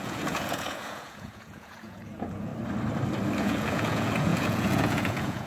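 Mitsubishi Pajero 2 engine revving while stuck in deep mud and water, its wheels spinning and churning the mud. The revs drop briefly about one and a half seconds in, then build up and ease off near the end.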